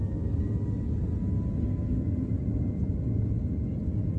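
Airliner turbofan jet engines at takeoff thrust during the takeoff roll, heard from inside the cabin: a deep steady rumble with a high engine whine held at a steady pitch over it.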